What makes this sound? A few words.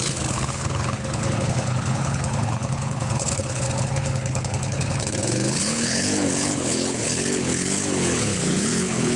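ATV engine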